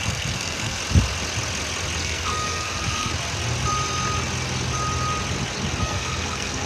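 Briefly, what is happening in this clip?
2011 GMC Sierra 2500HD pickup engine idling steadily.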